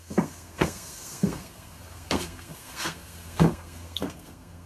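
Objects being handled on a wooden workbench: about seven short, irregular knocks and clunks over a steady low hum.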